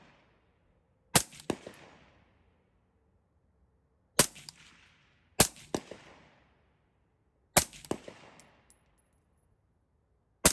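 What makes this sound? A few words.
rifle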